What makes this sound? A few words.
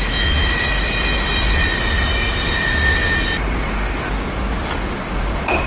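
power tool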